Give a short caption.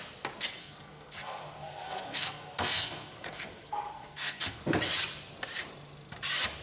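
Wide body-filler spreader scraping over a car's quarter panel: many short, irregular strokes as filler is drawn across the dips in the panel.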